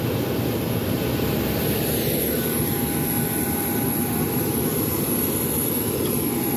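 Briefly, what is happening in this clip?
Jet engines of a taxiing Boeing 737 airliner running steadily, a loud rushing sound with a high whine.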